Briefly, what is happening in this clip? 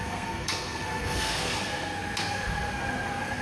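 Heavy steel-framed door panels being handled and moved.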